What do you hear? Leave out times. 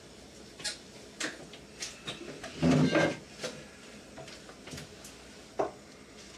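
Light clicks and taps of a plastic soda bottle and a glue caulking tube being handled as a bead of adhesive is run inside the bottle.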